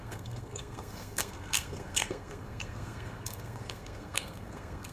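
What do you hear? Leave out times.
A person biting and chewing crispy-skinned fried chicken, close to the microphone, with irregular short crunches and mouth clicks.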